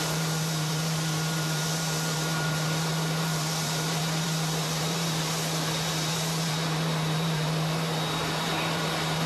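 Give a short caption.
Steady workshop machinery noise with a constant low hum.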